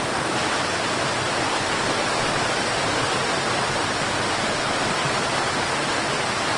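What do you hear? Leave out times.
Waterfall cascading over rocks.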